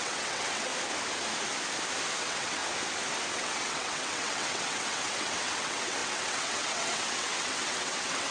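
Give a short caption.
Ground red chili frying in a metal wok over a gas flame, sizzling steadily with an even hiss.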